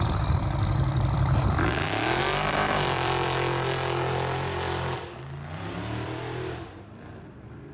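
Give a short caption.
Hot-rod and rat-rod truck engines revving and accelerating in repeated runs, the exhaust note rising and falling.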